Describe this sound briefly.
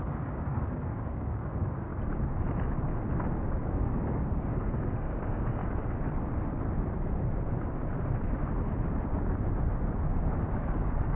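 Deep, continuous rumble of a composed volcanic-eruption soundscape, heavy in the low end with little high sound.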